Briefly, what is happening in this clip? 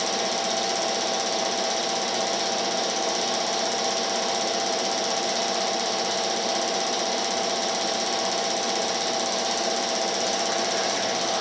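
Film projector running with a steady mechanical whir.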